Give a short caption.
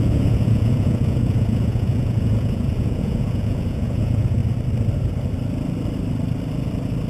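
Dirt bike engine running as it is ridden along a dirt track, its pitch rising and falling in steps with throttle and gear changes.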